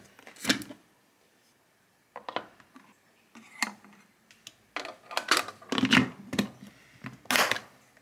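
Plastic Greek-yogurt strainer being assembled by hand: a run of clicks and knocks as the plastic inner lid and metal press spring are set in place, with a last loud knock near the end as the outer lid is pressed shut for straining the whey.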